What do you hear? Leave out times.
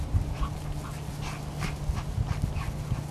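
Maltese dogs playing rough, giving a quick scatter of short, high-pitched yips and whimpers, with a few low thumps.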